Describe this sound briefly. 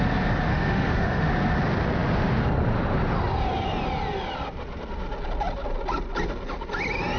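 Onboard sound of a Traxxas Rustler 4x4 RC truck on a brushless Castle Sidewinder 4 system running on 3S, driving fast on pavement: heavy wind and tire rush over a steady electric motor whine.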